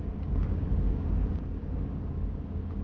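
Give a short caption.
Steady low hum of a room air conditioner, with a few faint ticks as a pencil marks brace positions on a guitar top through a template.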